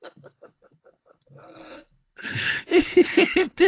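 A man laughing: a run of short laughs that fades away, then a sharp in-breath and a burst of loud laughter near the end.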